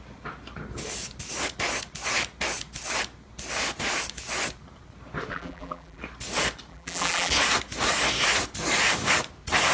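Airbrush spraying paint in about twenty short hissing bursts, each from a fraction of a second to about a second long, with a pause of about a second and a half midway.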